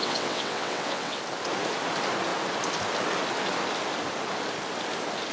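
Heavy rain pouring onto the sea and onto a sailing yacht's canvas bimini, a steady hiss with faint scattered drop ticks.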